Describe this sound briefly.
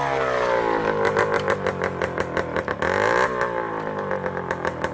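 Motorcycle engine running, its pitch falling as the bike slows.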